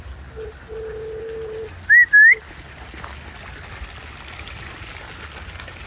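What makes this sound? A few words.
whistling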